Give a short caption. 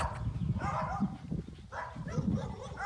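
Several dogs barking and yelping as they run and play.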